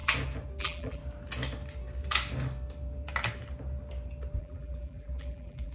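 A cooked king crab leg's shell being cut with kitchen shears and cracked apart by hand: a string of sharp cracks and snaps, about one a second at first, then fewer and smaller.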